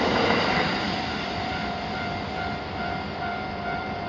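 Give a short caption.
Japanese railroad-crossing alarm bells ringing steadily, two warning sounds mixed together, one a little faster than the other.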